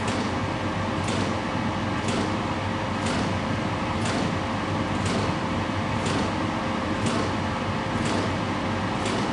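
Vibration shaker table running a shock test on a marine instrument pod at around 10 g: a loud, steady machine noise with a faint hum, and a sharp knock about once a second as each shock pulse hits.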